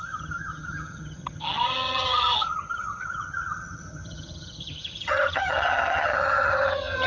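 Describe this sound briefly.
Recorded farm-animal sounds: cattle mooing several times, with small bird chirps in between.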